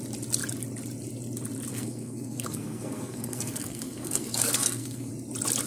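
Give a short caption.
Dako 4 kg tanquinho washing clothes: the agitator disc churns soapy water and laundry in the tub, giving steady sloshing and splashing over the motor's low, even hum.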